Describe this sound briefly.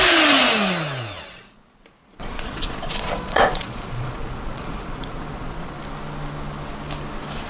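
Electric hand mixer beating cream cheese and chocolate spread in a glass bowl.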